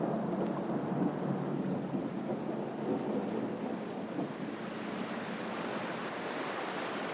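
Steady storm noise of wind and rain with a low rumble. About halfway through it opens into the broader rush of a river in flood.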